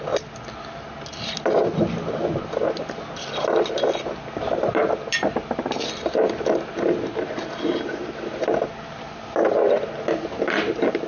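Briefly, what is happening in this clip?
Metal tweezers scraping and clinking inside the brass body of a handmade gasoline lighter, with scattered clicks and knocks of brass parts being handled.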